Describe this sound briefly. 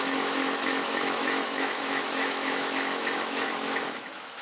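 QTJ4-26A concrete block-making machine running with a steady mechanical hum, short loud surges and sharp clanks.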